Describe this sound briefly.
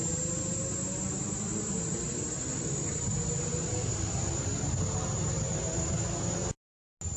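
A steady high-pitched drone of insects, such as crickets or cicadas, runs under the low hum of engines.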